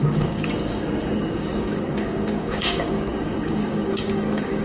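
A metal fork working through fish on a china plate: a few soft clicks and scrapes, with one sharper tap of the fork on the plate near the middle, over a faint steady hum.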